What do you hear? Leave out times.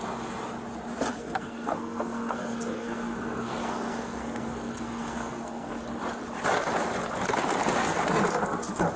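Close rustling, scraping and cracking of dry brush and old wooden fence boards as a person climbs through them, picked up on a body-worn camera along with clothing rubbing, and with scattered clicks.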